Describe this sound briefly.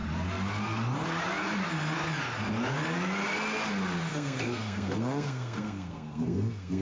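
Lada saloon rally car's engine revving hard, its pitch climbing and dropping again and again through throttle lifts and gear changes as it is driven on a slippery snow course.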